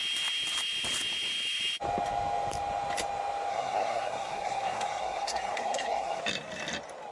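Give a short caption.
Handheld angle grinder grinding steel in several runs, each a steady high whine, one of them lower in pitch.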